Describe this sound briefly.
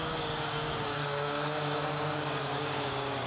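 Syma X8C quadcopter's four motors and propellers whining in flight, heard from a camera on the drone; the pitch wavers up and down as the throttle changes.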